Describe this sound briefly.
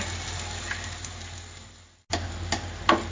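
Sausage, egg and frozen greens sizzling in a wok while a spatula stirs and scrapes them, with sharp taps of the spatula on the pan.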